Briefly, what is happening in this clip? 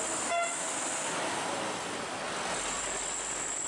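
Heavy diesel trucks and other road traffic driving past, one truck engine rising in pitch as it pulls through.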